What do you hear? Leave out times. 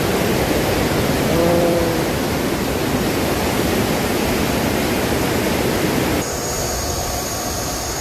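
River water rushing steadily through a steel intake grate at a hydropower weir.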